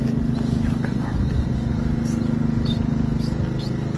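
A steady low droning hum with a few short high chirps over it, and faint voices under it.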